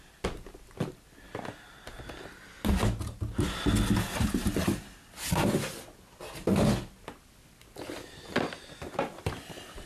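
Cardboard boxes handled on a wooden desk: rustling and scraping with several knocks. The loudest is a single thunk about six and a half seconds in, as a box is set down.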